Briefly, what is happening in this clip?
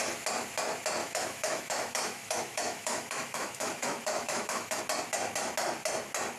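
Metal ladle rapidly clanging and scraping against a steel kadai as a masala is stirred and tossed over a gas flame.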